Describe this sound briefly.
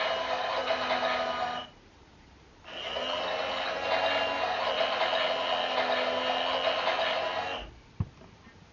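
Toy Miele Softtronic washing machine's small battery motor turning the drum on a wash, a steady whirring hum.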